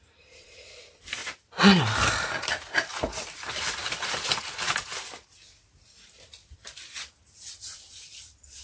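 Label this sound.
paper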